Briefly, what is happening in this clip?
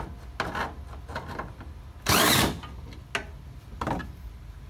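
Cordless quarter-inch Craftsman impact driver with an extension and 10 mm impact socket, running small hood bolts out in short bursts.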